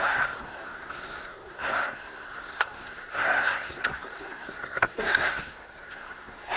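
Long dry deadwood poles being handled and loaded onto a trailer load: a series of short rustling scrapes about every one to two seconds, with a few sharp wooden knocks between them.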